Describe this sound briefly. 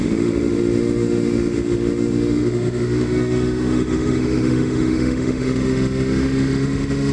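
Kawasaki KLX250SF's single-cylinder four-stroke engine through a Muzzy aftermarket exhaust, accelerating hard up through the gears.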